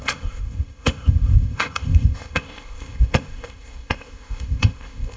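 Rhythmic hard blows, about eight of them, one roughly every three-quarters of a second, over a low rumble.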